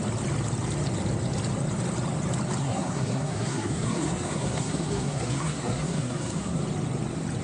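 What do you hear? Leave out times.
Small motorcycle engine running steadily at idle with a low, even hum. A wash of noise from running water sits under it.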